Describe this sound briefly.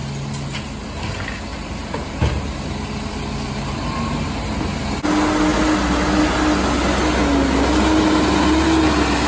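Rear-loading garbage truck, a Hino 500, running with its engine raised as the rear bin lifter tips a wheelie bin, with a few sharp clanks.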